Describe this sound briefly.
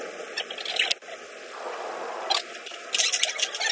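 Irregular clicks, scrapes and small squeaks of hands working on a dismantled electric fan motor and its plastic and metal parts.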